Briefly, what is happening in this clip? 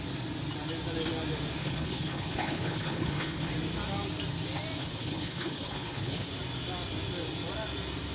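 Steady hiss of the tea stall's burners and steaming pans of milk tea.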